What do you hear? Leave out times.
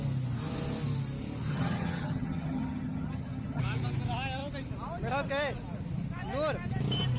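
Several small motorcycle engines idling together in a low, steady rumble.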